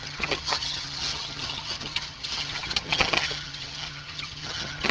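Footsteps crunching and rustling through dry, matted grass, in irregular strokes with the loudest crunches about three seconds in and again near the end, over a steady low hum.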